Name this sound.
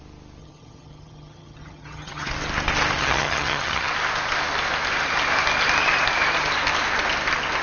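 applause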